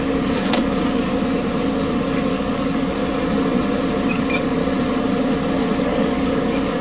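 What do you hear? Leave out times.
Steady machine hum with a few fixed tones, broken by two short hisses.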